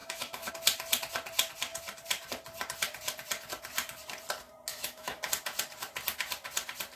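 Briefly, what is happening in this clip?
A deck of tarot cards being shuffled by hand.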